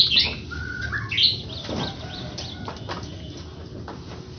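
Small birds chirping: a sharp, high call right at the start and another about one and a half seconds in. Faint clicking of goats eating mash feed from a trough runs underneath.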